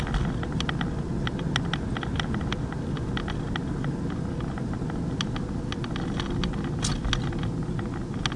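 Car driving on a city street, heard inside the cabin: a steady low rumble of engine and tyre noise, with frequent light clicks and rattles throughout.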